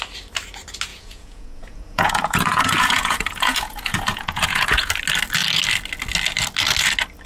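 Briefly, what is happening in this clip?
Carbonated gin and tonic fizzing over ice in a glass, close up.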